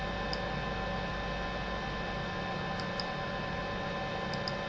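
Steady electrical hum made of several fixed tones, with a few faint mouse clicks, some of them in quick pairs.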